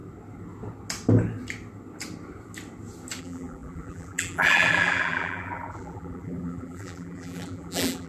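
Close-miked eating sounds at the table: a string of small mouth clicks and smacks, a thud about a second in, and a louder noisy smack about four and a half seconds in that fades over about a second.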